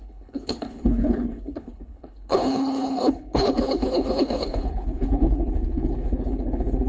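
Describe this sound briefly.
Motor scooter being started.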